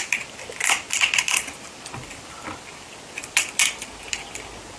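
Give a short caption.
Kitchen shears snipping through the shell of a cooked king crab leg.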